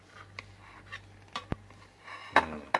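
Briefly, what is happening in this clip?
A steel kitchen knife clinking and scraping on a ceramic plate as a glazed layer cake is cut and a slice is lifted out.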